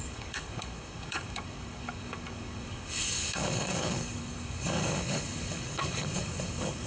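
Sharp metallic clicks, about seven spread out, with a couple of short soft scraping rustles, as the fold-out pot supports and fittings of a small canister stove on a GigaPower gas canister are worked by hand.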